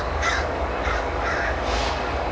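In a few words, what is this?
crow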